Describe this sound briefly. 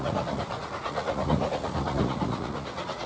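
Narrow-gauge steam locomotive hauling a train and approaching, growing louder throughout.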